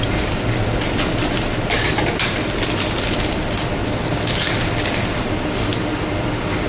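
Handling noises as a thin metal motherboard I/O shield is taken from its plastic packet and turned in the hands: scattered light rustles and small clicks, the sharpest about four and a half seconds in.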